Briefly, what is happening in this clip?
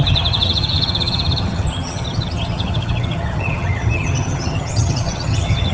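Many small songbirds chirping and calling in the open, including one fast, even trill, over a low steady rumble.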